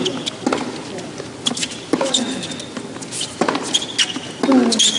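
Tennis rally on a hard court: the ball struck back and forth by rackets about every second, with high shoe squeaks on the court surface and a player's short grunt with some of the shots.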